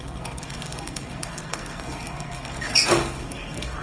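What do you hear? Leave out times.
Rodents moving and scrabbling inside a metal box trap with a wire-mesh lid, faint scattered scratches and taps.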